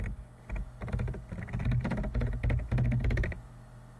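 Typing on a computer keyboard: a quick, uneven run of key clicks that stops about half a second before the end.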